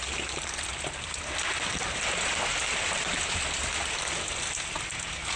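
A mass of catfish (lele) wriggling and slapping against each other in shallow water as a hand net scoops among them: a steady wet crackle of small slaps and splashes that swells a couple of seconds in.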